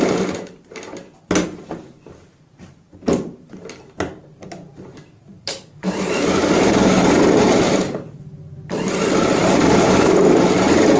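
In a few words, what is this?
sewing machine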